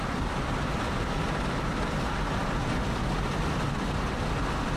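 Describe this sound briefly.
Steady road noise of a car driving at speed, heard from inside the cabin.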